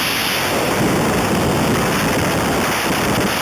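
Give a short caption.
Loud wind rush buffeting the microphone during a skydive.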